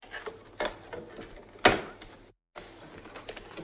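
Craft materials being handled on a tabletop: a few light taps and knocks as card and plates are moved and set down, the sharpest knock about two seconds in. The sound cuts out to silence twice, briefly.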